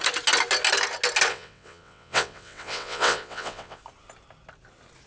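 Fiberglass extension ladder clanking and rattling as it is lifted and moved along the wall: a quick run of metallic knocks in the first second and a half, then two single knocks about a second apart.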